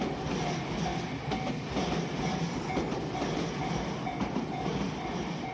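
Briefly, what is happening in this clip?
Tobu 50000-series electric commuter train passing close by at a level crossing, its wheels clacking over the rail joints. Over it the crossing's warning bell keeps ringing a steady repeated tone.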